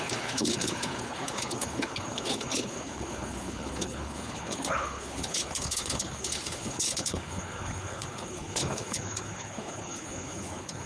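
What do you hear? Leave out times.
Irregular metallic clicks and rattles from refrigerant hose fittings and tools being handled, over a steady low hum.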